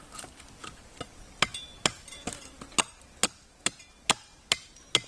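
Steel cleaver chopping into a piece of wood: a few light taps, then a steady run of about eleven sharp chops, roughly two a second, starting about a second in.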